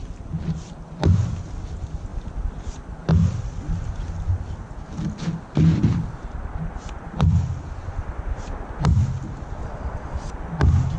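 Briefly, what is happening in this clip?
Cruiser axe chopping into a downed log, bucking it by hand.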